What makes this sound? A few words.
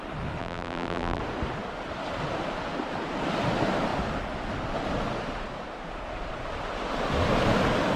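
sea waves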